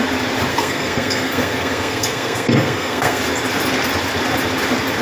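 Steady low kitchen background hiss, with two short knocks about half a second apart a little past halfway, from the plastic oil bottle being handled and set down after pouring oil into the kadai.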